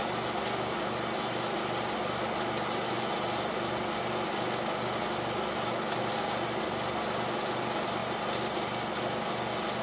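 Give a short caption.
16mm film projector running a film loop: a steady mechanical whir with a fast, even pulse.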